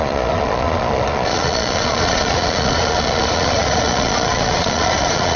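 Taiwan Railways electric multiple unit pulling slowly into a station platform, a steady rumbling run. From about a second in, a set of steady high-pitched whining tones rides over it and cuts off near the end.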